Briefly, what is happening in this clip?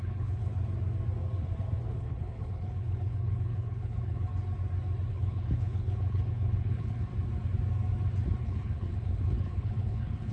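Diesel locomotives of an approaching freight train rumbling in the distance, slowly growing louder.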